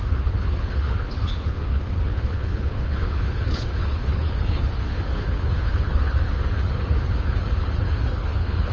mechanisches laufband für fussgänger auf stadtbrücke, morgens
soundmap nrw
- social ambiences, topographic field recordings